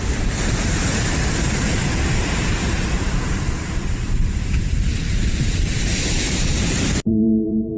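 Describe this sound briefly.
Sea surf washing onto a beach, with strong wind buffeting the microphone in a heavy low rumble.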